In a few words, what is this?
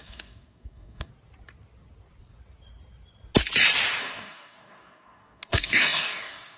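rifle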